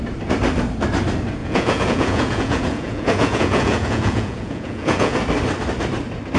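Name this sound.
freight train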